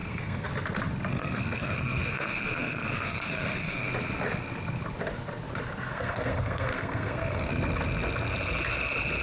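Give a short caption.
Toy tram running across the floor.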